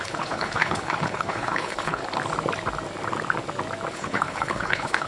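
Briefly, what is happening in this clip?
Coconut-milk curry of fish and bitter gourd (gulai pario) bubbling steadily at the boil in its pot: a dense, even run of small pops and bubbles.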